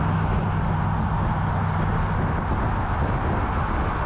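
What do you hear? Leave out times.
Steady wind and road rush on the microphone of a camera mounted on a road bike at speed, with cars passing in the next lane.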